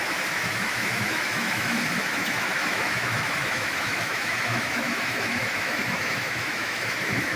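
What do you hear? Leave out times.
Several Lionel O-gauge model trains running on the layout: a steady whir and rumble of motors and wheels on the rails.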